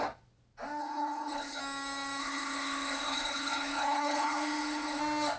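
Electric retractable landing gear motor of a large RC jet running with a steady whine. It stops briefly just after the start, then runs again for nearly five seconds as the trailing-link gear leg swings out of the wheel well, and cuts off suddenly near the end.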